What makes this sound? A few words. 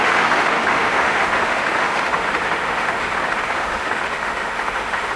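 audience applause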